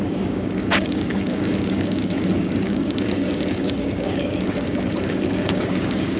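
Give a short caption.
Boat engine running with a steady low drone, even and unchanging throughout, with faint scattered ticks over it.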